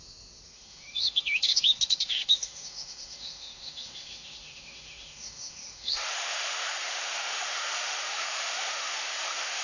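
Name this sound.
birds, water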